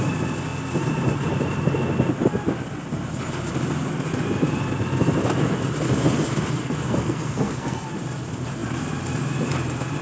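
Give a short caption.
Motorcycle engine running under way on a rough dirt track, its pitch climbing again and again with the throttle. Scattered knocks come from the bike jolting over ruts and potholes.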